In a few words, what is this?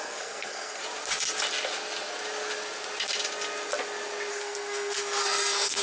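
ratchet wrench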